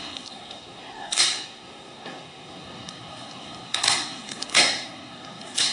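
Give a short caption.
A knife cutting and scraping through the flesh of a silver carp with a fine crackle.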